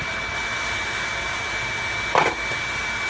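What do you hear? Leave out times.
Kitchen sounds of tortilla dough being worked by hand at the stove.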